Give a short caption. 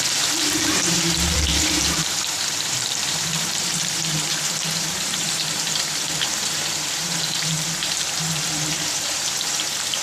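White pomfret pieces shallow-frying in oil on a low flame, the oil sizzling steadily with fine crackles.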